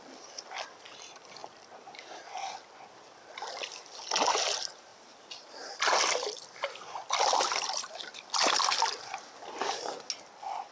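A small hooked bass thrashing at the water's surface, a series of short splashes, the loudest about four, six, seven and eight and a half seconds in.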